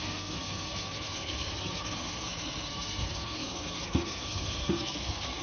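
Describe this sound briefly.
Minced garlic and ginger sizzling steadily in hot oil in a nonstick frying pan, browning.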